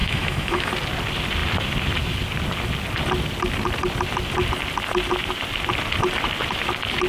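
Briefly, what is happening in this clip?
Mountain bike rolling downhill on a loose gravel road: tyres crunching over stones.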